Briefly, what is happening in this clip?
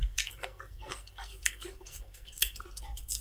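Close-up chewing of half-ripe mango with chili-salt: faint, irregular wet smacks and small crunches.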